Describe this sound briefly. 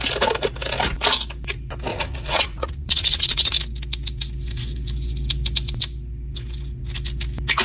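Foil and plastic packaging crinkling, rustling and tearing as a miniature collectible candy pouch is opened, with sharp clicks and taps of fingernails on the tiny plastic replica candies. The handling comes in spells with short pauses between.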